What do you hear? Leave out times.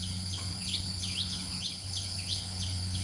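Forest insects droning steadily at a high pitch.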